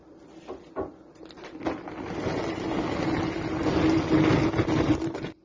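Dry tapioca pearls poured from their package into a pot of boiling water: a clack at the start, then a dense, rushing pour that builds for about three seconds and cuts off abruptly. A faint steady hum runs underneath.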